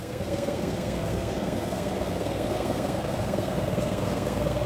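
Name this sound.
range hood fan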